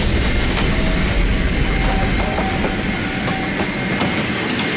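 Rolling suitcase rumbling along an aircraft cabin aisle for about two and a half seconds, then stopping, followed by scattered clicks and knocks of bags and seat parts being handled over a faint steady cabin hum.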